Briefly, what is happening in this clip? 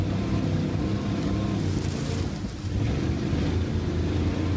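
Gatortail surface-drive mud motor running hard, pushing the boat along.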